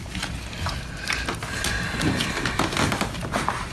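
Pokémon trading cards being flicked through and handled, a scatter of faint short clicks and rustles.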